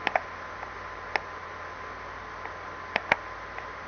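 Computer mouse clicking: a few short, sharp clicks, a close pair at the start, a single one a little over a second in and another close pair after about three seconds, over a steady microphone hiss.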